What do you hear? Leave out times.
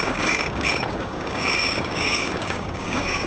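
Sailing yacht's mainsail being hoisted.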